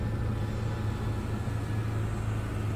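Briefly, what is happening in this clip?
Heavy earthmoving machine's diesel engine running steadily under a constant low hum.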